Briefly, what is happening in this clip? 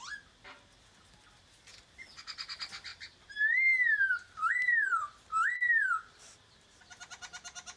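Black-throated laughingthrush singing: loud, clear whistled phrases that rise and fall, mixed with fast rattling trills, in bursts separated by short pauses.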